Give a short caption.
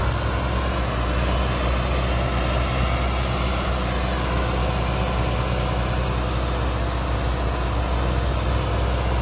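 Sonalika DI 750 III tractor's diesel engine running under load as it pulls a trolley heaped with soil.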